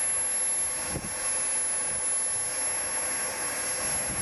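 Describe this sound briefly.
Radio-controlled model F-16 jet's engine spooling up.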